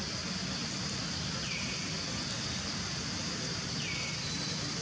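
Steady outdoor background noise with a low rumble. A short, high call slides down in pitch and levels off twice, about two seconds apart.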